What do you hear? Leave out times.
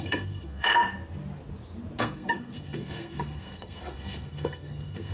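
Wooden rolling pin rolling out samosa dough on a floured granite countertop: a steady rubbing, scraping sound broken by several sharp knocks with a brief ringing.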